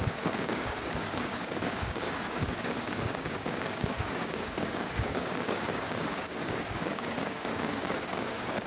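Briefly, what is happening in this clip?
Heavy rain falling on a tarp stretched over a tent: a loud, dense, steady hiss with many short, low thumps of drops striking the sheet close by.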